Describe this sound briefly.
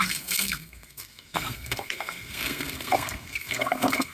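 Hands sloshing and groping through shallow muddy water and wet mud.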